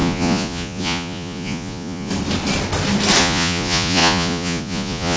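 Ocicat kittens playing with a fabric cat tunnel: irregular rustling of the tunnel fabric and light patter of paws on a hard floor, in short scattered bursts.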